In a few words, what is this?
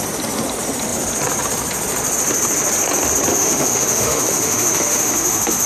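model steam locomotive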